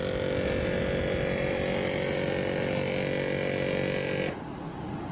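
Blower fan motors and electric vacuum pump of a Jaguar XJS's Delanair Mk3 climate control unit, running with a steady hum. The hum is shut off about four seconds in, leaving a fainter noise.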